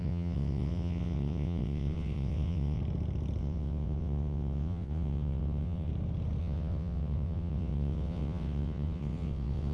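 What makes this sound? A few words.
motorcycle engine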